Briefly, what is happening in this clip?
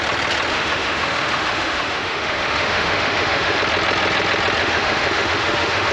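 Zetor 3011 tractor's diesel engine running steadily.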